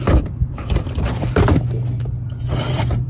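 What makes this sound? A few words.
packaging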